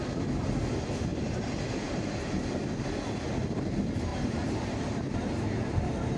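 Sagano scenic railroad passenger train running along the track, heard from aboard: a steady, even rolling noise of the wheels and carriage.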